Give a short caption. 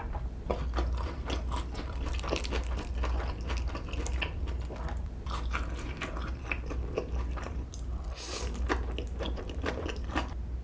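Close-miked eating sounds: slurping noodles and chewing jokbal (braised pig's trotters), a constant run of wet smacking and crackling mouth noises with a few louder slurps, over a steady low hum.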